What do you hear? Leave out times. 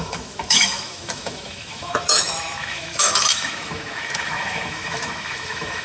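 Metal utensils stirring food in a stainless steel pot, with a series of sharp metallic clinks against the pot.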